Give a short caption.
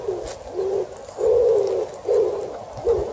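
A pigeon cooing.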